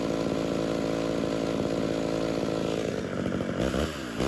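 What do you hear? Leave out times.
Homelite two-stroke chainsaw running.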